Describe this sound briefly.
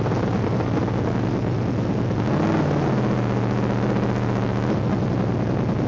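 Sport motorcycle engine running at low revs, heard onboard.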